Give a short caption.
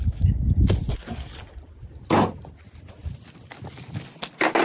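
Cut cactus stems being handled and stacked on dry ground.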